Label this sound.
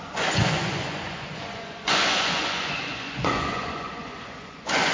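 badminton racquet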